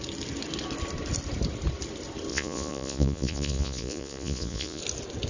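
Water running from a garden hose pipe onto potted plants, with scattered small splashes.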